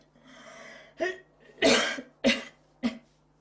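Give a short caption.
A person coughing in repeated harsh fits of two or three coughs at a time, with quieter breathing between the fits.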